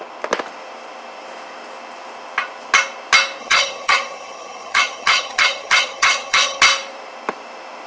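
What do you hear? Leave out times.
Hammer blows on a 1958 Plymouth's steel torsion bar and lower control arm, knocking them apart to fit new bushings.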